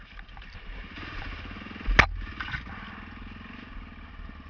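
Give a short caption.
Dual-sport motorcycle engine running at low revs while the bike picks its way over a rough, rocky dirt track, with gravel crunching under the tyres.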